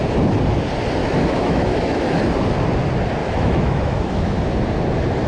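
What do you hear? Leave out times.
Strong wind rumbling on the microphone, with a steady rushing noise and no distinct events.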